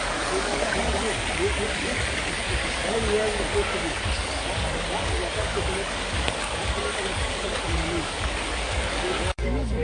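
Shallow river water running over a stony bed, a steady rushing sound, with faint voices in the distance. It cuts off suddenly near the end.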